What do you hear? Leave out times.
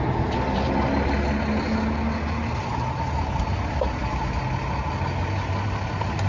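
Street traffic: a road vehicle's engine rumbling nearby, swelling and easing as it runs.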